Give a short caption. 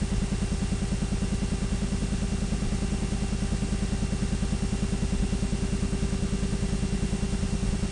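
8mm film projector running: a rapid, even clatter from the film advancing through the gate over a steady motor hum and tape hiss.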